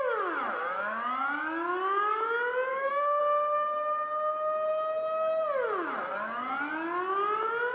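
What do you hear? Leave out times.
Dutch rooftop civil-defence siren (air-raid warning siren) sounding its alarm wail. The pitch drops sharply.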